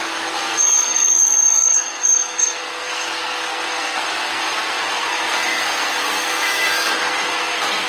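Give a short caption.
MRT300-series diesel railcar's engine idling steadily while the train stands stopped.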